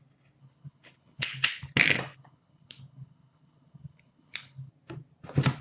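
Handling of plastic-wrapped trading card boxes: a few short, irregular rustles, scrapes and taps as the boxes are picked up and set down, with the densest cluster near the end.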